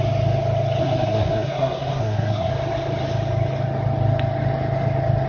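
Boat engine running steadily under way, a constant low drone with a steady higher-pitched whine over it, and the hiss of the churning wake.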